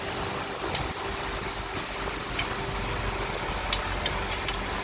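Steady mechanical hum of the workshop, with a few light metal clicks of a wrench on a clutch pressure plate's bolts as it is fitted to the flywheel.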